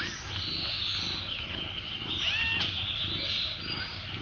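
Newborn kittens mewing: a few thin, high mews that rise in pitch, just after the start and again about halfway through, over a steady high hiss, with one sharp click in the middle.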